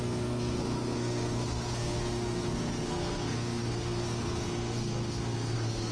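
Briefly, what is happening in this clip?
Speedboat engine running under way, with a steady rush of water and wind over it.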